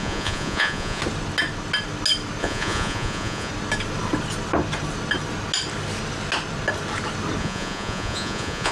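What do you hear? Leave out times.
Croquette mixture of mashed potato, salt cod, egg and parsley being mixed in a glass bowl.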